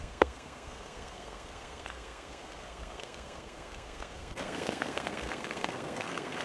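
Rain falling, with individual drops ticking through it. A single sharp tap comes about half a second in, the loudest sound. About four and a half seconds in, the rain turns abruptly louder and denser.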